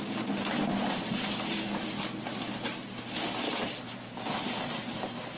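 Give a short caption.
Lined fabric jabot rustling faintly and irregularly as it is turned right side out and spread flat on a worktable, with a few soft ticks of handling.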